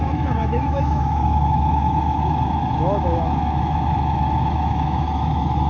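An engine running steadily, a constant drone over a low hum, with brief faint voices about three seconds in.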